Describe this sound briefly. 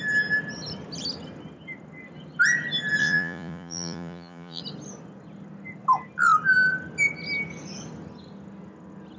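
Pied butcherbird singing.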